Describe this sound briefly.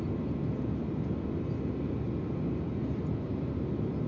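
Jet airliner's turbofan engines and airflow heard from inside the passenger cabin: a steady, even roar with a faint steady whine above it.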